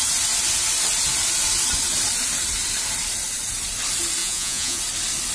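Wet ground-mustard and tomato masala paste sizzling loudly in hot oil in a kadhai, a steady hiss of freshly added paste frying, easing slightly later on.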